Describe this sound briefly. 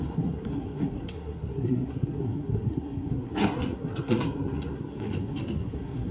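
Hyundai crawler excavator's diesel engine running steadily under working load.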